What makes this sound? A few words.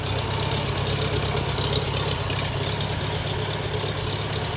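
tractor engine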